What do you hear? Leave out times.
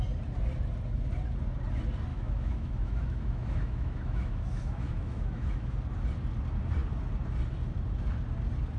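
Steady low rumble of a running vehicle engine, with a few faint clicks over it.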